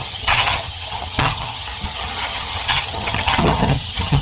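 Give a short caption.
Irregular knocks, taps and clatter with short scraping stretches: wooden ceiling boards and tools being handled and fitted overhead from a ladder.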